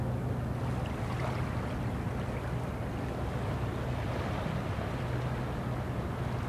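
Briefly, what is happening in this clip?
Harbour ambience: a steady low engine drone from a ship or boat on the water, over a constant wash of water.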